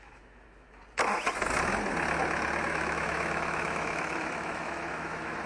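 Bobcat's diesel engine cranking and catching about a second in, then settling into a steady idle.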